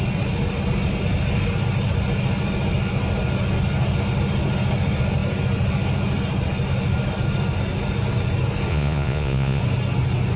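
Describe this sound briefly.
Cummins L9 diesel engine of an Alexander Dennis Enviro500 MMC double-decker bus, heard from the rear seats inside the cabin, droning steadily at cruising speed with tyre and road noise. The pitch holds even, with no gear changes or revving.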